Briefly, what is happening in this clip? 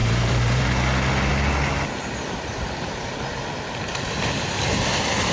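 Cars driving through a flooded ford one after another, wheels throwing up splashing water over the steady rush of the floodwater. Engines are running underneath, and now and then a rising engine note is heard as a car accelerates out of the water.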